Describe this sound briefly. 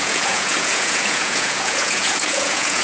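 Heavy rain falling steadily: an even hiss dotted with many sharp ticks of individual drops striking surfaces.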